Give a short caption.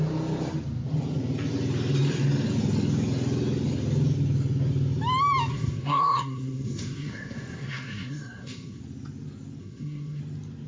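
Baby macaque giving short high squeaky calls that rise and fall in pitch.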